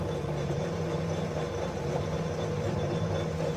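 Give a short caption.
Metal lathe running steadily with its large four-jaw chuck spinning, a constant machine hum.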